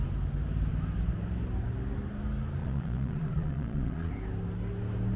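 A motor vehicle's engine running, its pitch climbing slowly, over a steady low rumble.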